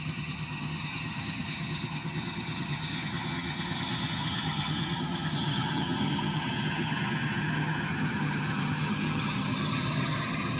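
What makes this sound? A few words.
train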